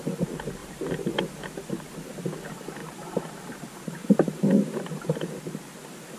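Irregular, muffled knocks and clicks of a GoPro 5 handled on a pole underwater, heard through the submerged camera, with the loudest bunch of knocks about four to four and a half seconds in.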